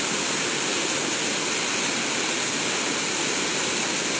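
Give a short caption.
Spring water gushing out of an opening at the foot of a rock face and rushing over stones: a steady, loud rush of water.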